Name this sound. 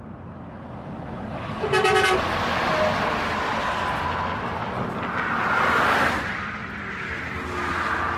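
truck horn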